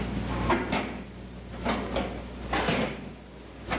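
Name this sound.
knocking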